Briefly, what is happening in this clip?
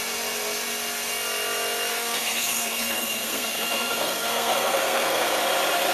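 Gyroscopic inertial thruster running.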